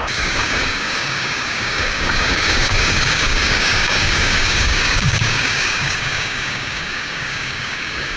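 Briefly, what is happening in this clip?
Whitewater rushing and splashing around a kayak running rapids, heard close up from a camera on the boat, with sharp splashes now and then.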